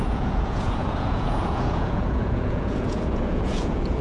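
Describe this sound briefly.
Road traffic on a city street: motor vehicles passing.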